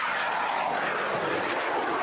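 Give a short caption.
Loud, steady rushing noise of a high-power rocket motor burning after liftoff.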